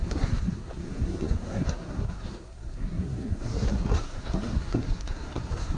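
Mountain bike descending a dirt forest trail at speed: wind buffeting the camera microphone over the rumble of tyres on dirt, with frequent clattering knocks from the bike as it goes over the rough ground, easing briefly about two seconds in.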